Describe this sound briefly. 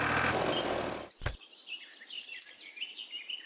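Steady tractor-engine running sound for a miniature model tractor.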